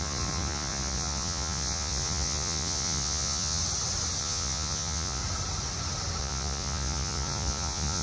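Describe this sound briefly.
Chorus of Brood X periodical cicadas, a steady, loud, high-pitched drone, over the low, steady rumble of highway traffic.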